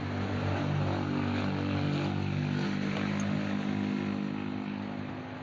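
A motor engine passing by, its low hum swelling to its loudest about one and a half seconds in and then fading away.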